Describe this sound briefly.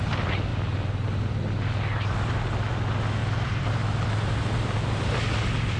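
Motorcycle engine running steadily while riding at a constant pace, with wind rushing over the bike-mounted microphone.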